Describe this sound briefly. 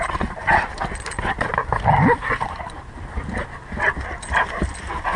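Two dogs, a young German shepherd and a chocolate Labrador, play-fighting.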